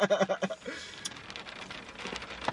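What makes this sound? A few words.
laughter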